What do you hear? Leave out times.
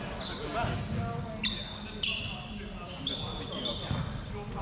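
A basketball bouncing repeatedly on a hardwood court, among players' voices, with the echo of a large sports hall.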